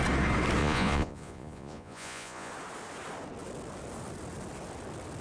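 Heavy wind noise and low rumble on the microphone in a moving car. It cuts off suddenly about a second in, leaving a quieter steady hiss.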